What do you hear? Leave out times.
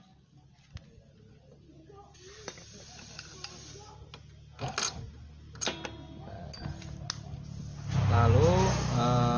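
Scattered small clicks and light metallic knocks from hands handling a scooter's rear brake cable and its fittings.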